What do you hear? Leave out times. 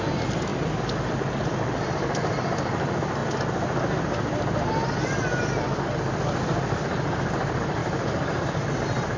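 Steady low hum of a vehicle engine idling close by, under a dense, even wash of street and crowd noise with a few faint distant voices.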